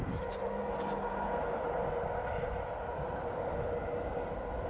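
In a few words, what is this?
passing vehicle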